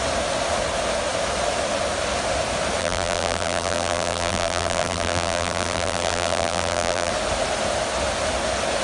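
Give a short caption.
Loud, steady rush of wind and engine noise inside the hold of a transport aircraft flying with its rear cargo ramp open, with a steady drone under the rush.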